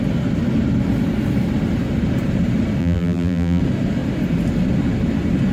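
Steady low rumble of a car driving on an unpaved dirt road, heard from inside the cabin.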